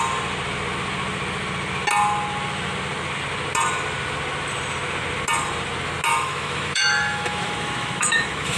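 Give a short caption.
Sharp metallic clinks of steel tools against the final-drive gear and axle nut of a Kubota L1-185 tractor's rear axle.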